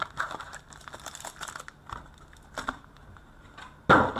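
Foil wrappers of 2015-16 Upper Deck Portfolio hockey card packs crinkling and rustling as the packs are handled and laid down on a stack, with scattered light ticks. A louder crinkle comes near the end.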